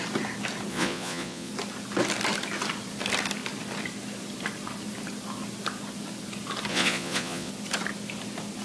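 Near-quiet room with faint, scattered small clicks and crackles, a sharper click about two seconds in and a few more close together near the end.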